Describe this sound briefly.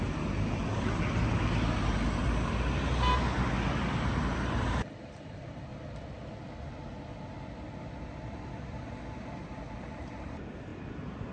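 Street traffic with a tram going by.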